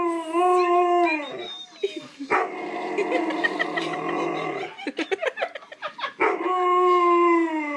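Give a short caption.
Alaskan Malamute howling in long, wavering held calls.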